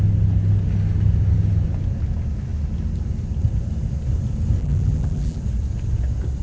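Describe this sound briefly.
V8 engine of a four-wheel-drive vehicle pulling steadily up a gravel road, heard from inside the cab as a steady low drone.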